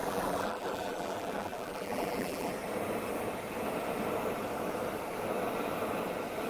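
Hand-held gas torch burning with a steady, even hiss as its flame heats a thick metal casting toward cherry red so it can be bent back into line.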